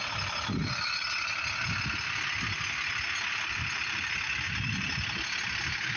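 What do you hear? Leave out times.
Navistar DT466 7.6-litre inline-six turbo diesel of an International 4300 truck idling steadily, a constant hiss and whine over an uneven low rumble.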